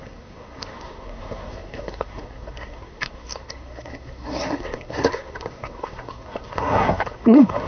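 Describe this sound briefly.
Close-miked chewing of chewy Korean rice cakes and fish cake in spicy sauce, with wet mouth sounds and occasional sharp clicks.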